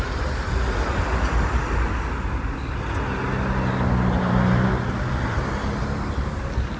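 Road traffic in a stopped queue: engines idling with a steady low rumble, and a low engine drone that swells and fades between about three and a half and five and a half seconds in.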